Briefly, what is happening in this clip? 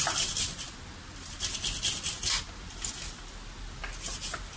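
Garlic clove rubbed on a small metal hand grater: faint rasping strokes in three short runs with pauses between.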